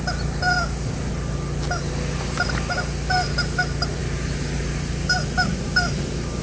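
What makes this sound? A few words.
squeaky toy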